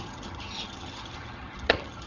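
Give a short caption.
Knife slicing strawberries on a plastic cutting board.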